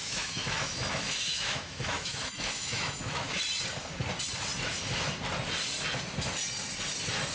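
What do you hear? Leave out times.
Freight train of high-sided open wagons rolling past, the wheels clattering over the rail joints in a steady stream of clacks, with a high wheel squeal that comes and goes.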